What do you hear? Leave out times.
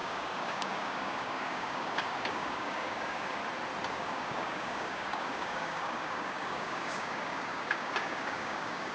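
Steady outdoor city traffic noise, with a few faint short clicks.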